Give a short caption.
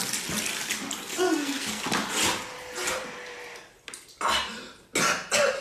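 A corded, motorized 'super straw' sucking liquid from a bowl.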